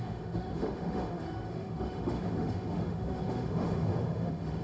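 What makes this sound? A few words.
crossing bell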